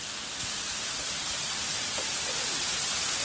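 Heavy hailstorm, with hail and rain pelting down in strong wind. It makes a dense, steady hiss that grows slightly louder.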